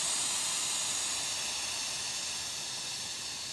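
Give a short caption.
Air rushing out of a motorcycle rear tire through its open valve stem, the valve core removed: a loud steady hiss that slowly fades as the tire deflates.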